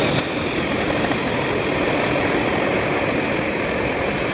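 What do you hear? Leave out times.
A long goods train of open wagons passing close by on the next track, a loud steady rush of wheel and rail noise heard from a moving passenger train.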